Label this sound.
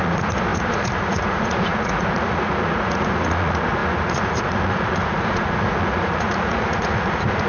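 computer clicks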